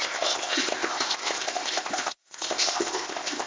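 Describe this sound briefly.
Shallow stream water trickling steadily over rocks and pebbles.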